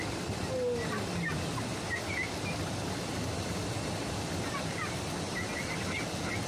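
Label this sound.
bird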